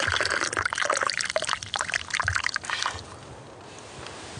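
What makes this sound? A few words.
camp stove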